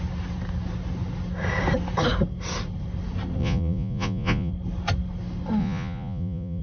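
A person coughing once, followed by a few light clicks and a brief low vocal sound, over a steady low hum.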